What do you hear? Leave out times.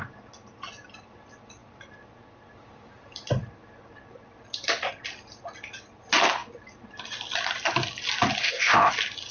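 A cardboard tea box being handled and opened on a wooden table: scattered taps and clicks.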